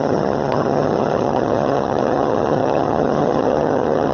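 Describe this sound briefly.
City bus running along town streets, heard on board: a steady engine drone mixed with road noise and body rattle. The engine note rises and falls in places as the bus changes speed.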